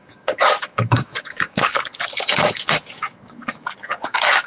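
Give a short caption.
Baseball card pack wrapper crinkling and tearing as it is opened by hand.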